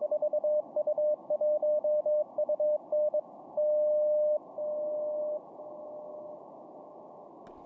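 Morse code from the New York NCDXF/IARU beacon (4U1UN) received on 14.100 MHz on an Elecraft K4 in CW mode: the call sign keyed as a steady tone over band hiss, then four long dashes, each weaker than the last, at 100 W, 10 W, 1 W and 100 mW. The 10 W dash is loud and clear, the 1 W dash can be heard if you listen carefully, and the 100 mW dash is barely above the noise.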